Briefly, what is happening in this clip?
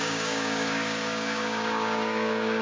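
BMW Z4 GT3 race car's V8 engine passing close by.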